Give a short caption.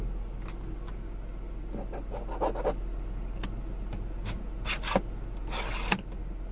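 Plastic sun visor and its vanity mirror cover being handled: scattered clicks and rubbing.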